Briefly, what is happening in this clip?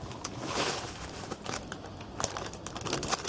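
Plastic instant-noodle packet crinkling and rustling in hands as the noodles are taken out, in several irregular bursts with a few sharp crackles.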